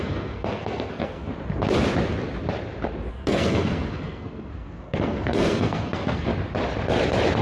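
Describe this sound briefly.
Aerial fireworks bursting.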